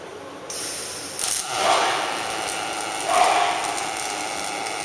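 Robot-held MAG pulse welding arc on 2.0 mm stainless steel plate, striking suddenly about a second in and then running as a steady hiss.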